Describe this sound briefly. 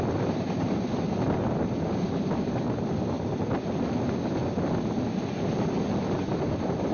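Passenger train running at speed, heard from an open coach window: a steady, loud rumble of the wheels on the track with wind rushing over the microphone.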